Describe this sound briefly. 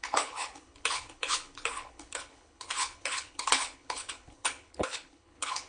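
Steel spoon scraping and clinking against the inside of a stainless steel mixer-grinder jar as it empties thick ground green pea paste.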